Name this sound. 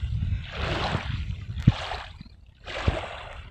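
lapping waves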